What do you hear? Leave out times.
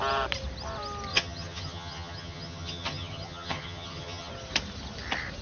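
Greater flamingos calling in goose-like honks.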